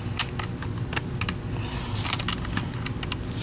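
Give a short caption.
Plastic parts of a Filter Queen power nozzle being handled and fitted together as the brush roll is seated in its housing: scattered clicks, knocks and rattles, with a few louder clacks, over a steady low hum.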